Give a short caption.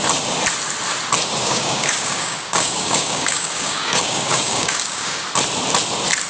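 Tinikling poles knocked on a wooden gym floor and clapped together in a steady repeating rhythm.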